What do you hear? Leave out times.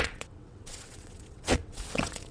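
Soft, creamy slime being squeezed and poked by hand.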